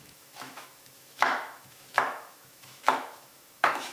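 Large kitchen knife chopping an onion into wedges on a wooden chopping board: a faint first cut, then four firm knife strikes against the board, each under a second after the last.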